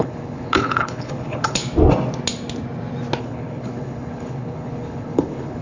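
Scattered small clicks and knocks of spice jars and measuring spoons being handled at a wooden counter beside a stainless steel mixing bowl, the loudest a dull knock about two seconds in.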